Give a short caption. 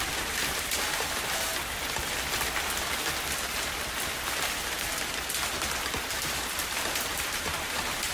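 Steady rain falling, an even hiss dotted with many small clicks from individual drops.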